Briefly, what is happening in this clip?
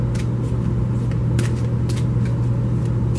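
Tarot cards being shuffled by hand: scattered light card clicks and flicks at irregular spacing, over a steady low hum.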